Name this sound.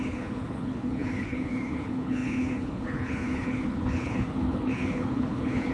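crow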